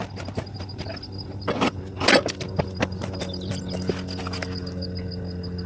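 Footsteps crunching on railroad ballast, with one sharp knock a little over two seconds in. A high pulsing chirp runs underneath, and a low steady hum comes in about halfway through.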